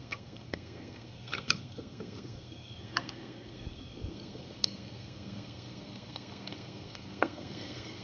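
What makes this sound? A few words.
bolts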